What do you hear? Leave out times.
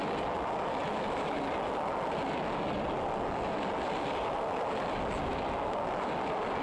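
Passenger train coaches rolling past close by: a steady rush of wheel and rail noise.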